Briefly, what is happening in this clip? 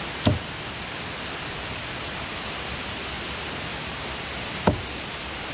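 Steady rushing of a jungle river flowing nearby.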